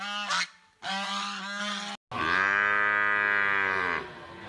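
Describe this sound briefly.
Waterfowl honking: a run of short, pitched honks with wavering pitch. After them comes one long, loud moo from a bovine that cuts off suddenly.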